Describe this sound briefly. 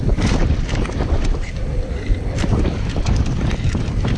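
Wind buffeting the microphone of a camera on a Transition TR500 downhill mountain bike, over a steady roar of tyres on a rough dirt trail, with frequent knocks and rattles from bumps.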